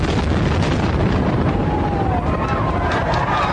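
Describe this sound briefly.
A concrete-and-steel high-rise collapsing in a controlled demolition implosion: a loud, continuous deep rumble full of crackling debris.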